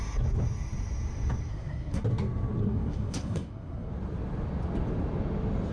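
Passenger getting off a Shinkansen onto the station platform: a steady low rumble of the stopped train with several sharp clunks and knocks, about half a second in, around two seconds in and a cluster near three seconds, then a steadier hum as the platform is reached.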